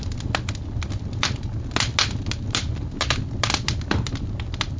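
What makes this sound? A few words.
fireplace fire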